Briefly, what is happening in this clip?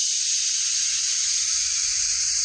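Crickets and other night insects singing in a steady, high-pitched chorus, with fainter calls wavering beneath it.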